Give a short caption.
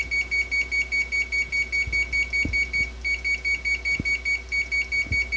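Ricoh MP C copier's operation panel beeping with each press of its keys and touchscreen: scattered single beeps.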